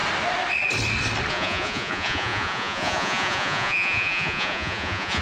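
Ice hockey practice on a rink: skates scraping the ice, with scattered sharp knocks of sticks and pucks and short shouts. A short, high whistle blast sounds about half a second in and again about three and a half seconds in.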